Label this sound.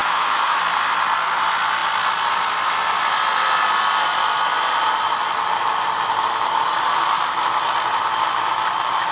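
circular saw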